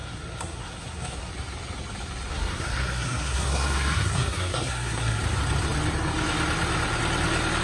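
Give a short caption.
A medium-size bus's diesel engine working hard as it pulls the bus off the soft roadside edge and back onto the road.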